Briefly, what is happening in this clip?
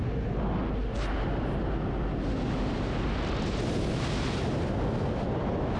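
Heavy wind noise buffeting a camera microphone during wingsuit flight.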